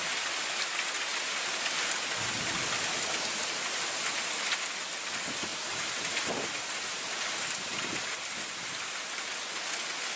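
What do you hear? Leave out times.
Heavy thunderstorm rain pouring steadily.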